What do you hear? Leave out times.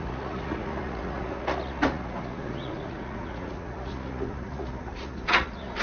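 A wooden rolling-deck pool cover sliding along its rails with a steady low hum, broken by a few sharp knocks.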